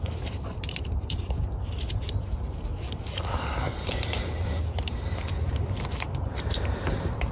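Scattered small clicks and scrapes of a flat screwdriver and gloved hands working parts onto a clutch master cylinder, over a low steady rumble.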